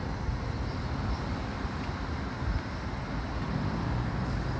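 Steady outdoor street noise: a low rumble of road traffic.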